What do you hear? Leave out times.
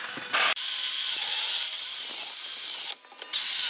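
Chainsaw cutting and carving into a block of wood, the chain rasping through the grain. The sound changes suddenly several times between stretches of cutting.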